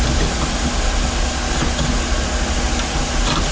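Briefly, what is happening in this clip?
A steady low hum under light clicks and taps of small brass fittings being handled and threaded onto the back of an oil pressure gauge.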